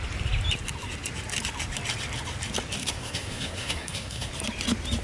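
A knife scraping and cutting across the scales of a large rohu fish, an irregular run of short rasping clicks.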